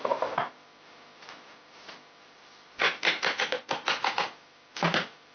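Small hammer driving small nails into a hardwood board: a quick run of about ten light taps over a second and a half, then three more single strikes near the end. Before that, a few soft knocks as a wooden strip is set in place on the bench.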